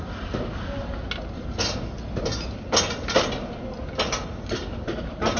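Irregular sharp metal clanks and clinks of construction work on steel scaffolding and formwork, about six knocks a second or so apart, over a steady low hum of site noise.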